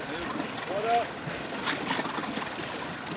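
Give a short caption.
Wind buffeting the microphone over choppy water, with repeated splashes and slaps of water around small sailing boats.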